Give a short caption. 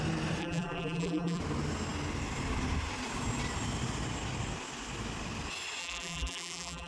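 Road traffic passing close by: vehicle engines and tyre noise in a steady roar.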